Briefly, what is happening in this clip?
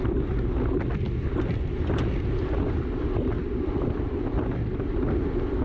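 Loud, steady wind noise buffeting the microphone of a camera riding on a road bike at race speed, with small irregular gusts.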